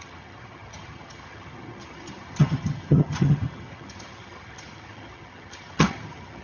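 Computer mouse clicking, with scattered single sharp clicks. A cluster of dull low thumps comes around the middle and is the loudest sound, and there is one sharper click near the end.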